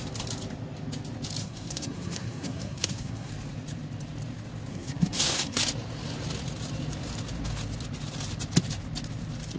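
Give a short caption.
Parchment paper rustling and crinkling while a wooden rolling pin rolls shortcrust tart dough.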